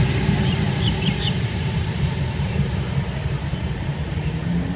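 Low, steady rumble of Sydney electric suburban trains: a Tangara set pulling away, then an approaching Waratah set whose traction motors give a faint rising whine near the end.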